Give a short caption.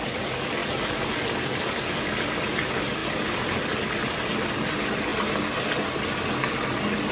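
Tap water running into a plastic washbasin.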